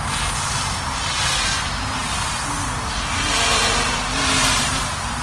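Steady outdoor background noise: a low rumble with an even hiss, with a faint steady hum coming in during the second half.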